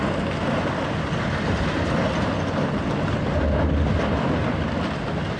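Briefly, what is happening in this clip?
A high-reach demolition excavator at work on a concrete building: a steady diesel engine hum under continuous crunching and clattering of broken concrete and rebar.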